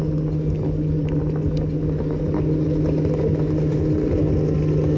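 Bass boat's bow-mounted electric trolling motor running, a steady low hum with water rumble underneath.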